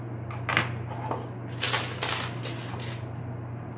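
Small Glock pistol parts, metal and polymer, clicking and clinking against each other and the table as they are handled and sorted for assembling the striker: a few scattered sharp clicks over a steady low hum.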